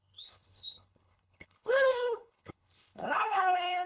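A dog whining: a short high squeal about half a second in, then two longer pitched whines, the first falling in pitch about two seconds in, the second rising and then held near the end.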